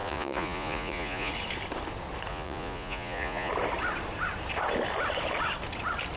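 A couple of sharp clicks near the start, then a bird calling in a run of short, repeated squawks from about halfway through.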